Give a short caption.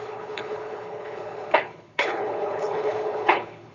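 Motorized projection screen lowering.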